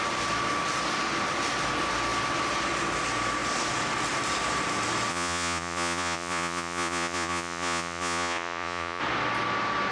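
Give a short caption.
Stick (SMAW) welding arc from a 600 A welding rectifier, a steady crackling hiss as the electrode runs a weld on rusty steel sheet pieces, with a steady high whine underneath.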